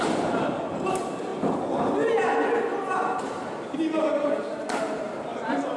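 Shouting voices from the crowd and corners, broken by about five sharp smacks as kicks and punches land.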